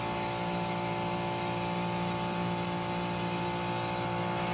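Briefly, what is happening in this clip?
Trane chiller's compressor running with a steady hum made of several constant tones, drawing normal current under load.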